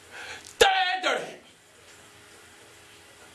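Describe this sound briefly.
A man's voice.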